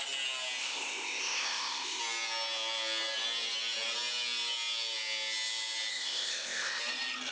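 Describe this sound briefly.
Hand grinder with an abrasive disc grinding the steel of a car firewall, running in three long stretches whose whine rises and sags in pitch as the disc is pressed into the metal.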